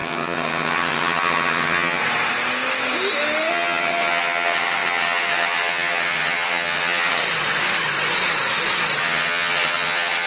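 Turbocharged diesel engine of a John Deere Super Farm pulling tractor running flat out under the load of the pulling sled, after being wound up to full boost. A high whine climbs in pitch about two seconds in, and the engine noise stays loud and steady.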